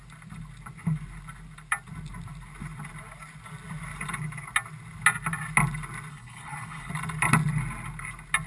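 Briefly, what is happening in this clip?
Motor yacht on the water, its engine running with a steady low hum under a haze of wind and water noise, with frequent short knocks and rattles throughout.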